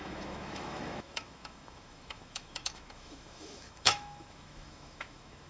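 Scattered light metallic clicks from hand tools and small metal bike parts being handled, with one sharp clink about three and a half seconds in that rings briefly. A steady background hiss cuts off just over half a second in.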